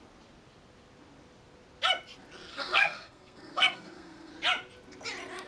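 Yorkshire terrier puppies barking in play: after a quiet start, about six short, high yaps come roughly one a second, beginning about one and a half seconds in.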